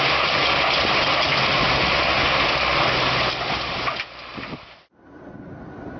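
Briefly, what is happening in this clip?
Soviet-style ZIL off-road truck's engine running under load as it drives through deep mud and water, under a loud, dense rushing noise.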